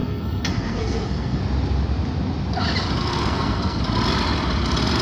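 Daewoo Matiz small hatchback driving slowly past over cobblestones, its engine and tyre noise growing louder about two and a half seconds in, over a steady low rumble of vehicle engines.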